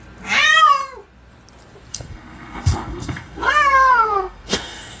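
A long-haired cat meowing twice, each call about a second long and drawn out, rising and then falling in pitch. A few faint knocks come between the calls, and there is a short hiss near the end.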